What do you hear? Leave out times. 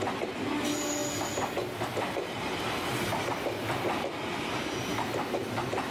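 Odakyu Line electric commuter trains passing over a level crossing, wheels clattering over the rail joints with some wheel squeal.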